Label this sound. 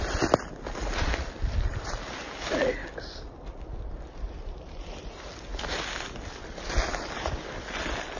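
footsteps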